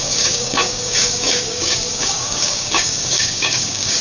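Spatula scraping and knocking against a metal pan as vegetables are stir-fried, with a sharp stroke about once a second over a steady sizzle of frying.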